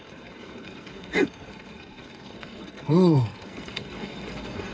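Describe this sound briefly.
A man coughing hoarsely and clearing his throat after a hit of cannabis concentrate (a dab).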